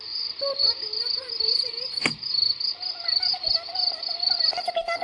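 Crickets chirping steadily in a night ambience, with a faint wavering tone underneath and one quick falling swish about two seconds in.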